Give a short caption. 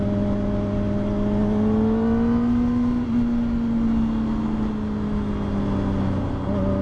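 Kawasaki Ninja ZX-4RR's inline-four engine running steadily under way.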